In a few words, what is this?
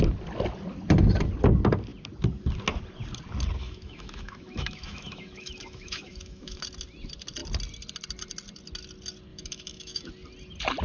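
boat deck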